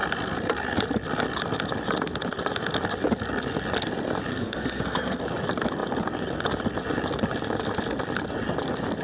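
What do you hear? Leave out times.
Mountain bike ridden over a rough grassy forest trail, heard from on the bike: a steady rushing rumble of tyres and riding, with frequent sharp knocks and rattles as the bike goes over bumps.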